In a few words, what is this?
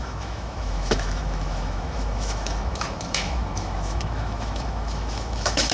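paintball marker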